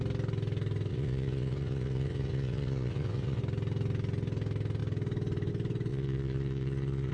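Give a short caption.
Motorized outrigger boat's engine running steadily at cruising speed, with a rattly, hammering note, over the hiss of water rushing past the hull and outrigger.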